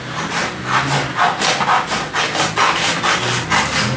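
Scissors cutting a sheet of paper along its fold: a quick, even run of snips, about three to four a second, with the paper rustling.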